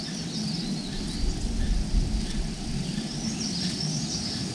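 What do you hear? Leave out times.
Outdoor ambience of faint distant birds chirping in a few short high twittering phrases, over a steady low background rumble.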